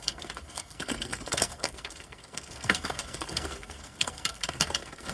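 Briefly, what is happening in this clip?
Slow-moving lava front crackling and clinking: a dense, irregular run of small clicks and ticks as its crust cracks and glowing chunks shift and tumble.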